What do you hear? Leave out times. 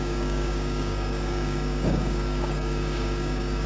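Steady electrical mains hum with a ladder of overtones, picked up by the recording.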